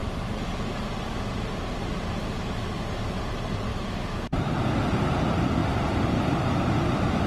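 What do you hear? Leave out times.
Loud, steady rush of high river water churning over a dam spillway.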